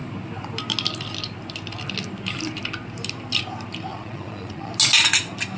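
A spoon stirring a drink full of ice cubes in a clay pot: scattered clinks of ice and spoon against the pot, with a louder quick run of clinks about four and a half seconds in.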